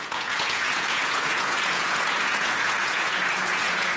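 Audience applauding, the clapping starting suddenly and then holding steady.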